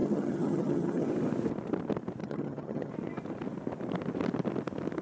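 Wind buffeting the microphone on a ferry's open deck, over the rushing of the ship's engine and the water. A little under two seconds in, the high hiss cuts off suddenly and the sound turns quieter.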